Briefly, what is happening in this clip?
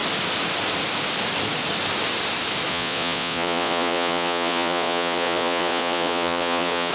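A waterfall about 20 m high, its water falling in a steady rush.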